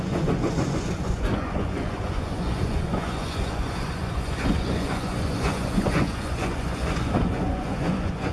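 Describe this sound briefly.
A steam-hauled passenger train passing close by: a GWR 2800-class 2-8-0 locomotive and its coaches.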